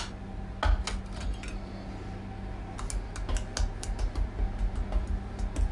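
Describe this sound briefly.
Egg yolks, sugar and lemon juice being stirred by hand in a stainless steel pot: the utensil scrapes and knocks against the pot.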